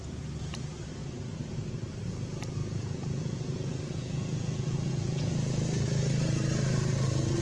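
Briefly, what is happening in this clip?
A motor vehicle's engine passing by.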